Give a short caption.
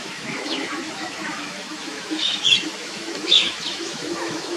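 Birds chirping.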